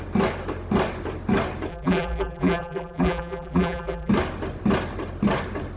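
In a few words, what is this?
pile driver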